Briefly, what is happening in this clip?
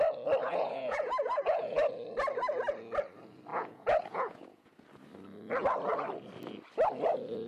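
Alabai (Central Asian Shepherd) dogs growling and barking as they scuffle, in short loud outbursts that break off and start again.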